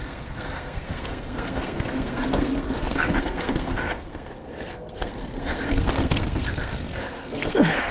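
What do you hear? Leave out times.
Bicycle riding along a dirt trail: a steady rough rolling noise with scattered small rattles and ticks, and faint voices in the background.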